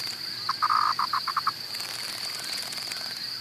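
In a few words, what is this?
cicada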